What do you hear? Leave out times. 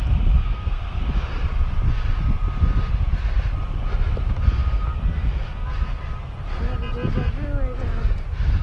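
Heavy construction equipment's reversing alarm beeping over and over at one high pitch, under loud wind buffeting on the microphone that surges several times.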